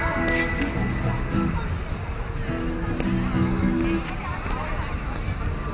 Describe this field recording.
on the grass, A group of people is the voice of a rope thrown to fight, There are people singing nearby, Binaural recording, Zoom H6+ Soundman OKM II